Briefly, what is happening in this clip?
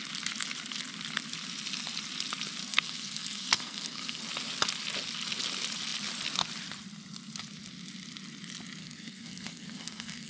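Trout fillets sizzling as they fry in a pan.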